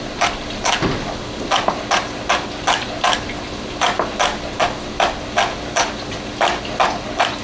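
A large kitchen knife chopping celery on a cutting board: a steady run of crisp chops, about two to three a second.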